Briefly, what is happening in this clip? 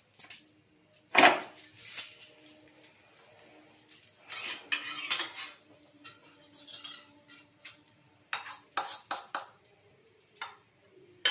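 Metal spatula and utensils clinking, knocking and scraping against a tawa griddle and dishes in irregular bursts while a stuffed paratha is laid on and turned.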